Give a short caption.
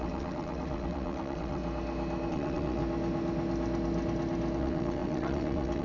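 Oven running: a steady mechanical hum made of several constant tones over a low rumble.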